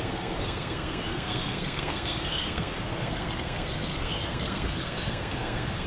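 Outdoor ambience: steady low background noise with small birds chirping, a few gliding high notes about one and a half seconds in and a run of short repeated chirps in the middle.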